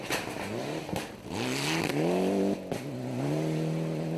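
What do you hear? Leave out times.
Four-wheel-drive rally cars driving hard on a dirt stage, one after another. Their engines rev up and fall back again and again through the gear changes.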